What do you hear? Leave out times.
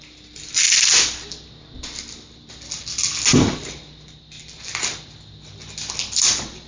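Plastic packaging on scooter handlebars crinkling and tearing in short, scattered bursts as it is pulled off by hand.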